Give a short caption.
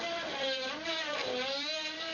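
Dremel rotary tool running with a small drill bit, drilling out a Robart hinge in a wooden aileron.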